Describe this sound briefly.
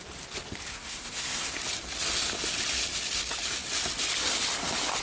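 Clear plastic bag rustling and crinkling, with scattered light clicks and ticks as it is handled, over a steady outdoor hiss.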